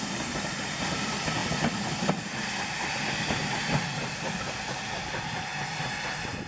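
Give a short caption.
Steam-hauled train of coaches rolling past close by with a loud hiss and rumble.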